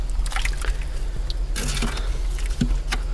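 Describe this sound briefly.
Bare hands digging and scraping through damp soil, with irregular crunches and clicks as dirt crumbles and is pulled away.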